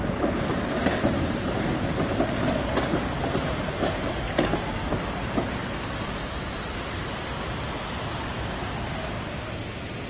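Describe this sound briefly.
V3A-93 articulated tram rolling slowly through a tight curve and over the junction's track, wheels rumbling.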